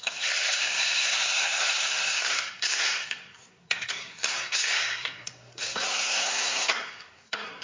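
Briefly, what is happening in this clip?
Cordless electric ratchet running in about five short bursts, whirring up in pitch as each one starts, driving in the EGR tube flange bolts on the intake manifold.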